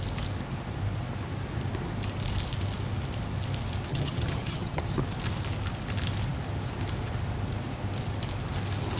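Granular activated charcoal poured into a cut plastic bottle onto a layer of sand, the granules landing as a faint, irregular patter of small ticks and crackles.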